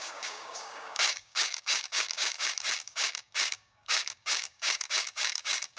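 Airsoft rifle firing a quick string of single shots, about four or five a second with short pauses, starting about a second in. Before the shots there is a rustling hiss.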